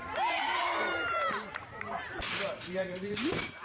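A person's loud, high-pitched drawn-out yell lasting about a second, followed by voices and a single sharp knock shortly before the end.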